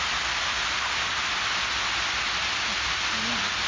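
Water pouring over a masonry dam's spillway and cascading down its face: a loud, steady rush.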